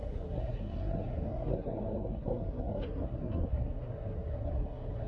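Motorcycle engine running as the bike moves slowly through traffic, under a steady low wind rumble on the camera microphone.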